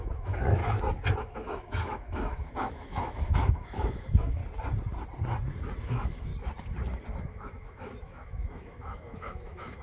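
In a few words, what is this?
dog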